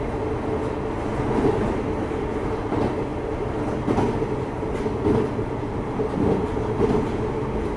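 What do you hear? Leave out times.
JR Hokkaido 733 series electric multiple unit running at speed between stations, heard from inside the passenger car.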